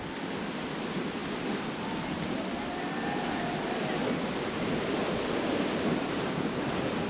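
Whitewater river rapids rushing around an inflatable raft, a steady loud rush of water that grows a little louder as the raft moves into the white water.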